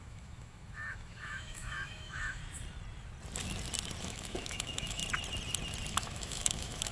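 Four short calls from a bird in quick succession, about a second in. From about three seconds in, dry palm fronds crackle and pop as they burn under the plucked chicken being singed, with a thin steady high tone behind.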